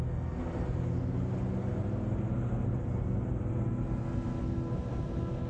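Motorcycle engine running at a steady cruise, with a heavy, even rumble of wind and road noise.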